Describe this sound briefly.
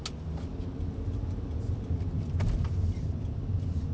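Car engine and road noise heard from inside the cabin.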